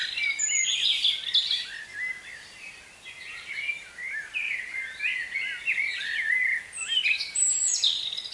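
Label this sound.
birds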